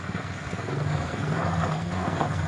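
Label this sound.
car engine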